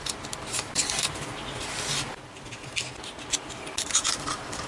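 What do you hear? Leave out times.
Thin clear plastic film crinkling and crackling as fingers handle and twist it.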